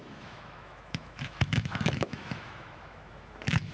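Fireworks display: shells bursting in rapid volleys of sharp bangs, one volley from about a second in and another near the end, with a lull between.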